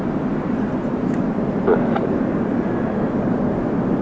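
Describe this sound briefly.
Steady jet airliner engine noise at an airport.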